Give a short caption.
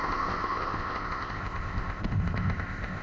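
Paramotor's two-stroke engine and propeller running in flight.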